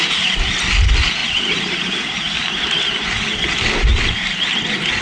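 Outdoor lakeside ambience: a steady high chorus of wild animals, with two dull low thumps, one about half a second in and one about three and a half seconds in.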